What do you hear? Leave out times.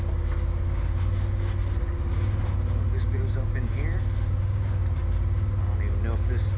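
Side-by-side UTV running and driving, a steady low engine rumble throughout.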